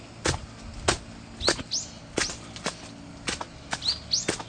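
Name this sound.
footsteps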